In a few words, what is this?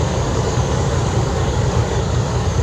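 ship engine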